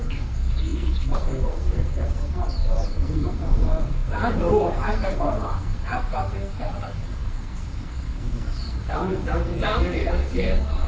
Riverside Park, A group of people to chat, Hot weather, Traffic Sound